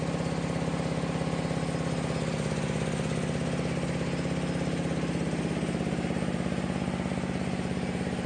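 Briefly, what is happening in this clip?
Diesel engine of a rice-milling machine running steadily.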